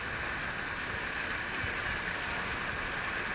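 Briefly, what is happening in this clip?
A shallow mountain river flowing over boulders: a steady rush of water.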